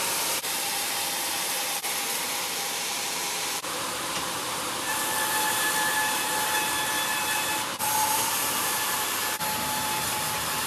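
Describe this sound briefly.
Band sawmill blade cutting through a large burled hardwood log: a steady rushing hiss with a faint high whine, broken into stretches by abrupt changes.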